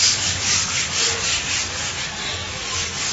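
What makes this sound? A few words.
whiteboard eraser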